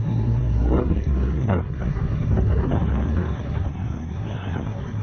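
Wind buffeting the microphone on a boat in rough sea, over a heavy low rumble of the boat and waves. Two short thumps come about one and two seconds in.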